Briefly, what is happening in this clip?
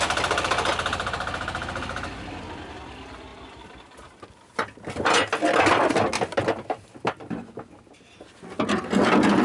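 Mine machinery running loudly with a fast, even rattle.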